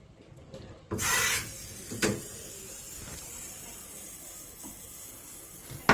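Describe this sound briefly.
Handling noise from the camera being moved.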